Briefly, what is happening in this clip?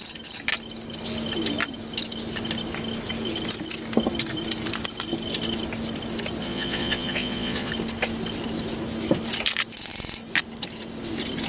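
Hand tools working on a metal bandsaw's drive wheel and gearbox: scattered metallic clinks and taps of a hammer, punch and pliers on steel.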